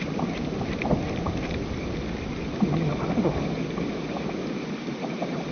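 Water lapping and sloshing against a kayak hull on the open sea, with wind on the microphone and a few small knocks.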